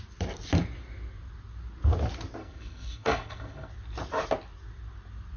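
Scattered short taps and soft rustles of hands handling ribbon flowers and setting them down on a plastic cutting mat.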